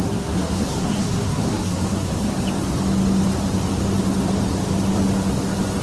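Steady low background hum with a constant drone, and a few faint short chirps above it.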